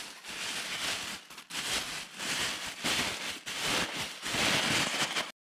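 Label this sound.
plastic bag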